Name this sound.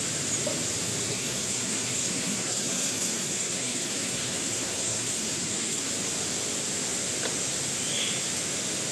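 bird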